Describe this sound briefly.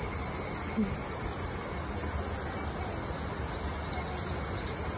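Steady outdoor forest ambience: a continuous rushing hiss like flowing water.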